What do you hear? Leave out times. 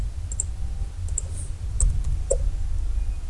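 Scattered clicks of a computer mouse and keyboard keys being pressed while typing a short word, irregularly spaced, over a low steady hum.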